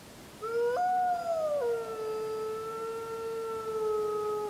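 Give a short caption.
A wolf howling.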